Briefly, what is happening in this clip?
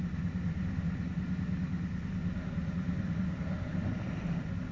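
Engine of a classic Mopar car running steadily at low revs as the car rolls slowly, heard from a camera on its hood.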